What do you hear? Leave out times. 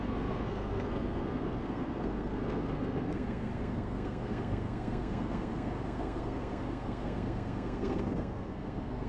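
Steady rumbling outdoor noise, heaviest in the low end, with a handful of brief knocks.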